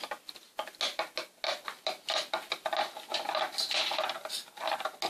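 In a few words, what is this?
spoon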